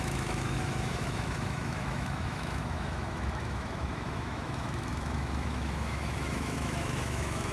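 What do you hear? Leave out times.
Go-kart engines running steadily as several karts lap the track, passing close and pulling away again.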